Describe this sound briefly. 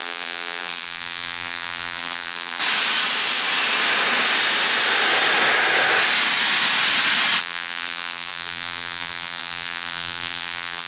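LNWR 'Coal Tank' 0-6-2T steam locomotive 58926 letting off a loud, steady hiss of steam.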